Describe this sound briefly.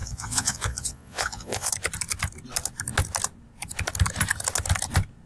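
Typing on a computer keyboard: quick runs of key clicks broken by a few short pauses.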